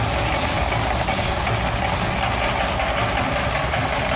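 Mirage volcano eruption show: a steady deep rumble with hissing, and many quick crackles over it, as gas-fired flames burst up across the lagoon.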